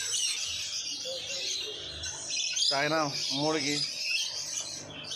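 Many caged aviary birds chirping and squawking together in a dense, unbroken chatter, with a person's voice briefly heard about two and a half seconds in.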